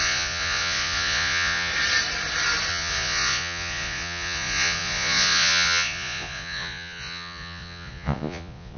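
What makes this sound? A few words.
circular saw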